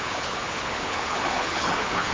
Suffex Green Lane, GA - Autumn Atmosphere
A recording made outside of an apartment on a beautiful, windy fall day. The recording includes leaves being blown about, nuts falling from trees, wind chimes, and, of course, vehicles driving through/past the neighborhood. The recording was made using a laptop, audacity, and a Samson Go mic, plus whatever wind protection I was using (probably no more than a simple pop filter, but I can't remember at this point). Recorded in mono.